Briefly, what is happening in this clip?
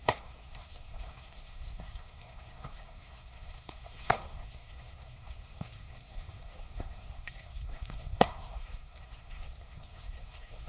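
Tennis balls struck with a Yonex VCORE Tour G racket on groundstrokes.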